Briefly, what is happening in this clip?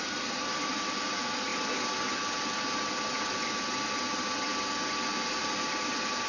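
Small milling machine's spindle running at a steady speed with a 2.5 mm twist drill feeding into a metal carburettor body, drilling a 7 mm deep M3 tapping hole.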